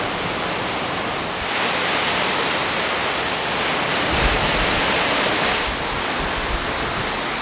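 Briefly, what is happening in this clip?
Strong, gusty wind blowing.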